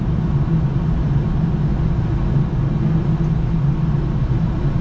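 Steady flight-deck noise of a Boeing 787-9 in flight on approach: an even drone of airflow and engines with a low hum.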